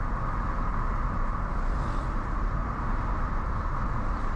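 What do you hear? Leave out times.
Steady road noise of a car driving on a city highway, engine and tyre hiss without a break.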